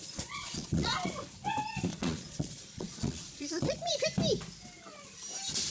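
Long-coated German Shepherd puppies scrambling in a shavings-bedded pen with a woman's voice among them. There are scattered scuffs and knocks throughout, and a run of short high whines about three and a half seconds in.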